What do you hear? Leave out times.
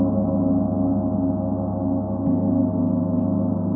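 Large planetary gongs (Sun, Full Moon and Earth) played with a soft mallet, giving a dense wash of overlapping sustained tones that swell and shimmer.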